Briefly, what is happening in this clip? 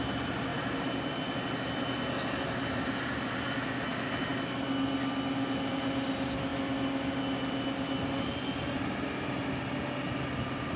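Rollback tow truck's engine running with its hydraulics engaged: a steady hum with a pitched whine over it as the winch draws a compact tractor up the tilted bed and the bed is brought back level.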